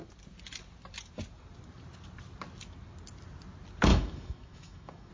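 Genesis G80 sedan's driver door being shut once with a single solid thud about two-thirds of the way through, after a few light clicks and rustles as the phone is handled while getting out of the car.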